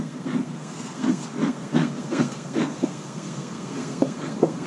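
Bee smoker's bellows being pumped, puffing smoke in a run of short chuffs about two or three a second, with a few more near the end. This is the smoking that calms the bees while the hive is open.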